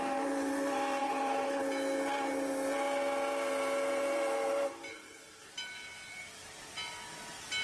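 Steam locomotive chime whistle held for about five seconds, several notes sounding together, then cut off sharply. Several short, higher whistle toots follow over a steam hiss.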